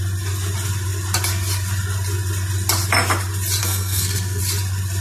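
Metal spoon stirring custard in a steel pan, clinking and scraping against the pan several times, over a steady low hum.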